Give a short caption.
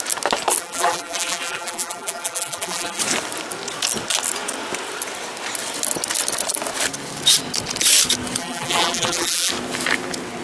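Light clicks and scrapes of hand tools on a lawn tractor transaxle.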